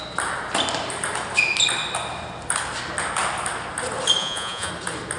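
Table tennis rally: the ball clicking back and forth off the paddles and the table in a quick, uneven run of hits, several of them ringing briefly at a high pitch.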